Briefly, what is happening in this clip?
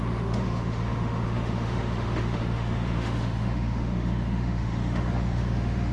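Kubota U25 mini excavator's diesel engine running steadily while the machine travels on its rubber tracks across pavement.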